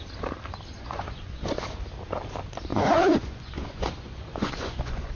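Footsteps on an unpaved dirt road, uneven and fairly soft, with one louder, longer sound about two and a half seconds in.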